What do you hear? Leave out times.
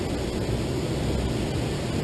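Steady rush of airflow past a glider's canopy and fuselage, heard inside the cockpit during unpowered flight.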